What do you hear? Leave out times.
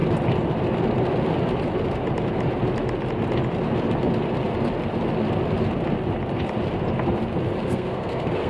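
Steady road noise inside a moving car on a wet road in the rain: tyres on wet asphalt and a low steady engine hum.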